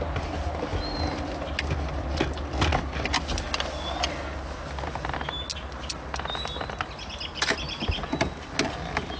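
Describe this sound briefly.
Ryobi One+ cordless drill/driver running in short bursts, driving the screws of the plastic shifter trim plate back in. Scattered sharp clicks and knocks come between the bursts.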